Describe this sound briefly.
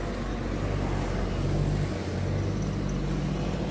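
Road traffic: engines of cars and a bus running as they pass close by, a steady low hum.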